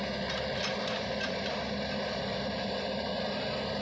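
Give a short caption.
JCB JS140 tracked excavator's diesel engine running steadily as the machine digs.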